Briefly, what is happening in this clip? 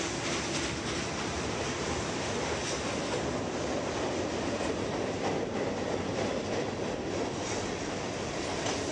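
Freight train cars (tank cars, covered hoppers and gondolas) rolling past, with a steady rumble of steel wheels on rail and occasional wheel clicks.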